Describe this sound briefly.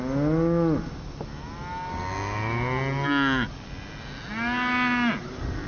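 Cattle mooing, cows and calves calling to be fed: about five drawn-out calls in a row, each rising and falling in pitch.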